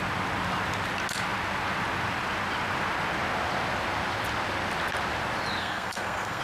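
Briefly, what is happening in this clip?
Outdoor ambience: a steady background hiss with a few faint bird chirps and four sharp, separate clicks.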